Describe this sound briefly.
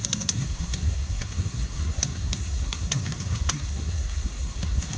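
Typing on a computer keyboard: quick runs of keystrokes broken by short pauses, over a steady low hum.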